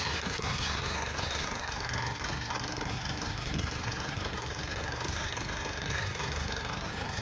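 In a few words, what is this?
jeep engine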